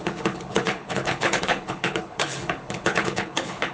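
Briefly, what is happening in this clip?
Two metal spatulas chopping and scraping on the steel cold plate of a rolled-ice-cream pan, working a poured cream base as it freezes.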